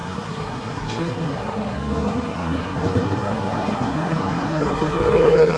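Electric tram accelerating: the traction motors' whine rises steadily in pitch over the rumble of the wheels on the rails, and the sound grows louder.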